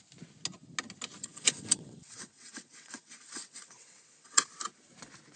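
Seatbelt tongue and buckle in a VW Golf Mk4, clicking and rattling as the belt is buckled in and tugged to test the buckle's anchor. The belt webbing and seat fabric rustle in the first half, and a sharp metal click near the end is the loudest sound.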